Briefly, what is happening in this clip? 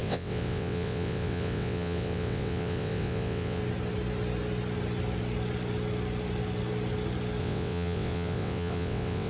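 Steady low hum of aquarium equipment.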